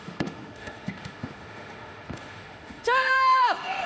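Badminton play: sharp racket strikes on the shuttlecock and footfalls on the court floor. About three seconds in, a player gives one loud, held shout that drops off at the end, as the rally is won.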